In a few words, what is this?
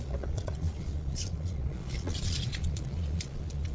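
rustling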